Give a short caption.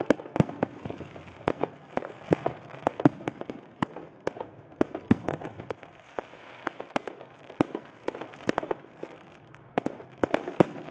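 Aerial fireworks display.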